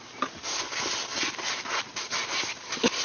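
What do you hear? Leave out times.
Small sponge applicator rubbing glove grease into the dry leather palm of a Mizuno Global Elite junior baseball glove, with a few sharp knocks from handling the glove.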